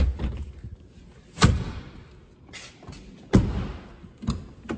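Heavy thumps from a 2005 GMC Yukon Denali XL's rear seat and doors being handled: three loud ones about two seconds apart, then two lighter knocks near the end.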